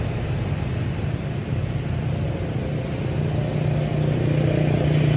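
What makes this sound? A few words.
vehicle engine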